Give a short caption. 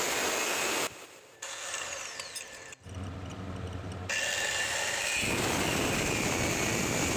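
Abrasive cut-off saw cutting through a steel rod. It comes in two long loud stretches, with the saw running more quietly between and after them.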